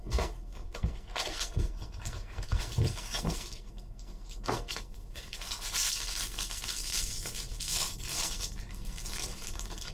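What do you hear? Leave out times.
Trading cards and a foil pack being handled on a tabletop: scattered taps and clicks.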